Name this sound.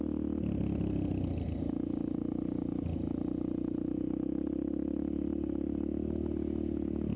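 dirt bike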